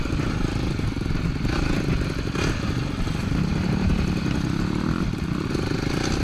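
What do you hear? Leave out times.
Enduro dirt bike engine running as it is ridden over a rough off-road trail, with several sharp knocks and clatter from the bike over the uneven ground.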